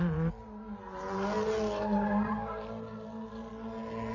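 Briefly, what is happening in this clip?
Rally car engine revving up and down repeatedly while the tyres squeal and skid through drifts and donuts. The engine pitch climbs and drops again and again, and the loudness surges and falls as the car swings around.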